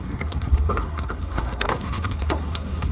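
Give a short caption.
Scattered light clicks and taps of a car's plastic overhead console being handled while its wiring connectors are undone and a screwdriver works on its back, over a low steady rumble.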